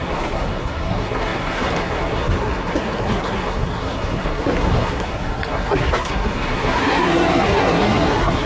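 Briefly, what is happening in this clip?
Water sloshing and splashing around a kayak moving on open water, with wind buffeting the microphone.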